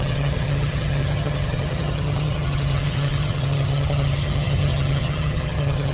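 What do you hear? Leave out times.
John Deere 5105 tractor's three-cylinder diesel engine running steadily under load, pulling a two-bottom reversible mouldboard plough through the soil.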